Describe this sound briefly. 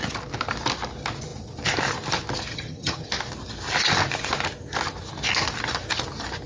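A plastic DVD case and its paper insert booklet being handled: paper rustling and crinkling as pages are turned, with sharp clicks and snaps from the case.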